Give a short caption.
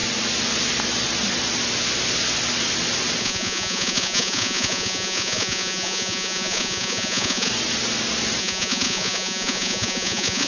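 Steady, loud hiss with a faint low hum beneath it, unchanging throughout.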